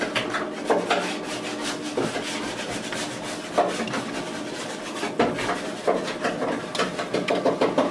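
Electric dough kneader working bread dough round its stainless steel bowl: a steady machine hum under irregular scraping, rubbing and slapping of the dough against the steel.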